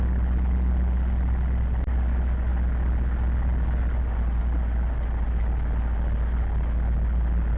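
Zetor 7011 tractor's four-cylinder diesel engine running steadily with a deep, even hum, heard from inside the cab as the tractor drives slowly.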